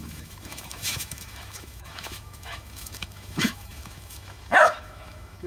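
A dog barking once, loud and short, about four and a half seconds in, with a softer, shorter sound from it a second earlier.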